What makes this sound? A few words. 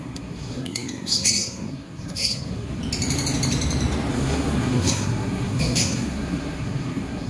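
lovebird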